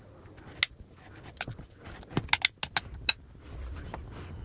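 Pastry brush spreading softened butter over a thin dough sheet in a baking pan, with a run of light clicks and taps from the brush, then a low muffled rumble near the end.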